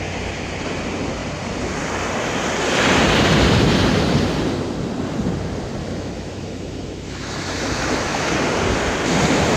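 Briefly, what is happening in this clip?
Ocean surf breaking on a sandy beach.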